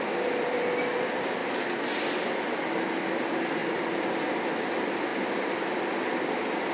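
Cabin noise inside a Volvo B9TL diesel bus under way: a steady drone of engine and road noise with a faint whine. There is a brief high rattle about two seconds in.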